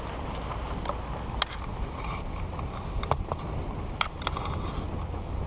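Wind buffeting a hood-mounted action camera on a vehicle driving a gravel dirt road, over a steady low rumble, with scattered sharp clicks and knocks.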